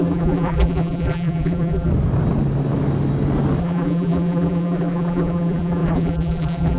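Supercharged Kawasaki Ultra 310 jet ski's four-cylinder engine running at a steady cruising pace, one constant drone, with water splashing against the hull. Wind buffets the microphone throughout.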